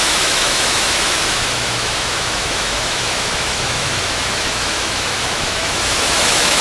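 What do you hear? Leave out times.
Heavy rain and rushing storm floodwater: a steady hiss of water that swells and eases in loudness.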